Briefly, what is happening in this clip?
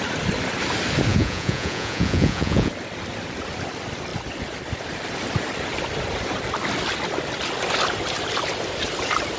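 Small waves lapping and washing over shallow water at the shore, with wind on the microphone.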